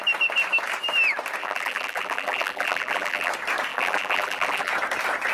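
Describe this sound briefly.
Audience applauding.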